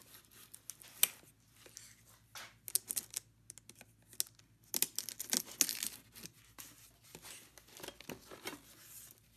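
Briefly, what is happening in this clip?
A pocket knife slitting the packing tape and seams of a cardboard box, with the tape tearing and the cardboard scraping in short, irregular strokes.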